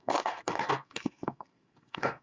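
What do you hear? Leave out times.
Hands unpacking a box of hockey trading cards: irregular knocks and scrapes of the tin box and its lid, with bursts of crinkling and tearing wrapping, as the black inner box is slid out and opened.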